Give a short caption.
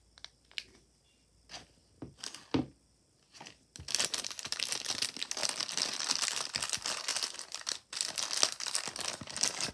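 Thin clear plastic bag being torn open and unwrapped by hand. First come a few short crinkles.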